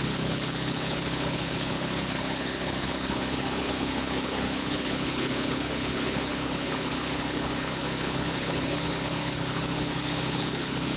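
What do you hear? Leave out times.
Mist-spraying machine running steadily: a low motor or pump hum under a loud, even hiss of fine spray forced from its nozzle.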